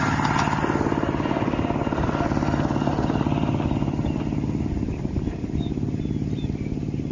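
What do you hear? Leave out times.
An engine running steadily with a low, even hum.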